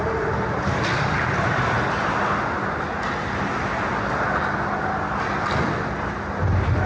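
Ice hockey play: a steady hiss of skates on the ice, growing louder near the end as players reach the net close by, with a few sharp clacks of sticks and puck.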